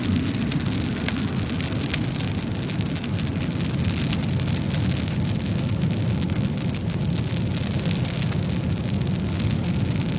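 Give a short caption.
Wood fire burning in a stove: a steady low rumble of flame with scattered sharp crackles and pops.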